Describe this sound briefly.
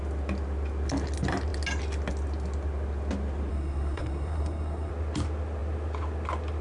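Electric hand mixer whipping cold cream in a stainless steel bowl: a faint steady motor whine with the wire beaters clattering against the bowl.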